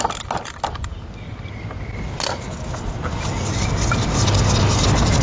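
Sharp metallic clicks, about three a second, as the oil filter under a Yamaha Bolt 950's engine is worked loose, then one louder click nearly two and a half seconds in. After that a steady rush of noise builds and grows louder.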